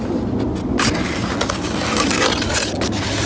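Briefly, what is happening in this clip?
Hands rustling and scraping through leaves and mulch while picking strawberries.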